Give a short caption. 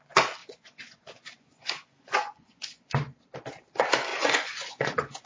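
Hockey card pack wrappers crinkling and rustling in the hands, in scattered short crackles.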